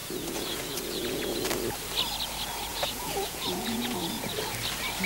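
Birds calling: small birds chirp repeatedly, with low cooing notes about four seconds in and again near the end, the last one stepping down in pitch. A low rough rumble fills the first two seconds and then stops.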